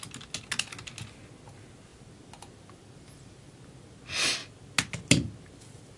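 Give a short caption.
Typing on a computer keyboard.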